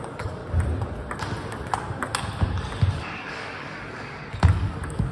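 Table tennis rally: the ball clicks sharply off the bats and table at irregular intervals, with more clicks from other tables in the hall. Several low thuds run underneath, the loudest about four and a half seconds in.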